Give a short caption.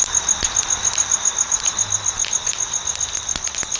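Crickets chirping in fast, even pulses.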